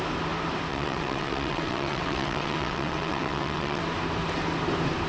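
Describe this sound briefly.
Inside a JR Central 313 series electric motor car (KuMoHa 313-310) running at speed.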